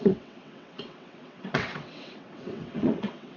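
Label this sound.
eggs in jar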